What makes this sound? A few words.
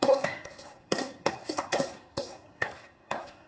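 spoon and bowl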